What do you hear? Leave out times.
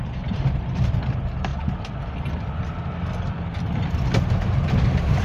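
Mitsubishi Pajero's engine running under load, heard from inside the cab, with a low steady drone and occasional knocks and clatters as the vehicle bounces over rough, muddy off-road ground.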